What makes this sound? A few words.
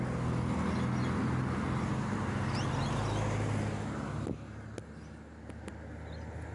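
car engine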